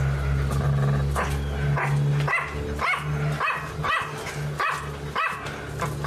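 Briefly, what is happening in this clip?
Small Chihuahua-type dog barking.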